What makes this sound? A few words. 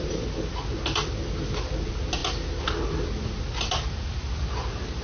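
computer clicks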